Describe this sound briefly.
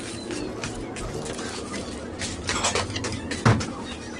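Scattered, irregular clicks, taps and paper rustles from handling pleated paper cupcake liners and a metal spatula against an aluminium baking tray, as sliced macaroons are lifted out and set into the liners.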